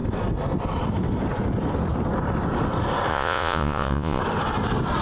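Large radio-controlled Mi-24 Hind model helicopter flying, its rotor and motor noise growing louder in the second half as it comes closer, under heavy wind buffeting on the microphone.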